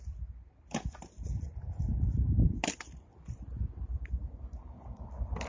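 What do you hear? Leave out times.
Splitting maul striking firewood rounds.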